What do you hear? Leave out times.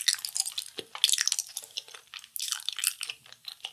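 A person chewing a bitten Japanese wagashi sweet, close to the microphone.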